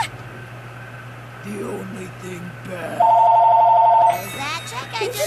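A loud bell-like ring, two pitches trilling rapidly, lasting about a second midway through, followed near the end by voices.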